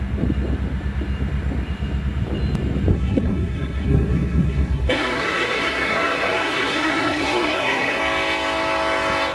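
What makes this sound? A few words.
train horn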